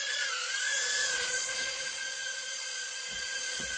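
Eachine E008 mini quadcopter hovering: its tiny motors and propellers give a steady high whine that wavers slightly in pitch.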